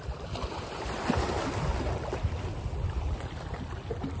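Wind buffeting the microphone with a low, uneven rumble, over the hiss of small waves washing against the rocks of a jetty, swelling a little in the middle.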